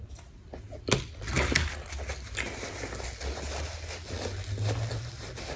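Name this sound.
sandwich tearing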